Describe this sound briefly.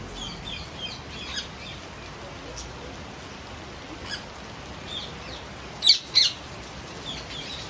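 Indian ringneck parakeets squawking, sharp loud calls coming in bunches, over the steady hiss of rain falling on the aviary.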